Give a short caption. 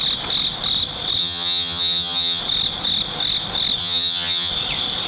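Crickets chirping: a steady, high-pitched, pulsing trill.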